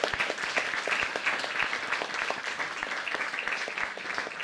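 Audience applauding, a dense crowd of clapping hands that thins slightly toward the end.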